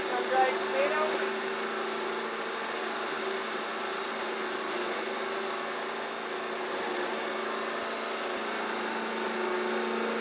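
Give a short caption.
Small electric food processor running steadily as vegetables are pushed down its feed tube and chopped.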